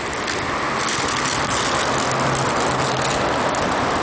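Plastic crisp packet crinkling and crackling as it is handled, getting louder about a second in.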